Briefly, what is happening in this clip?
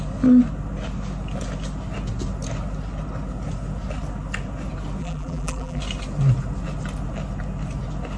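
Close-up eating sounds: chewing and biting with many small wet clicks and crunches, over a steady low hum.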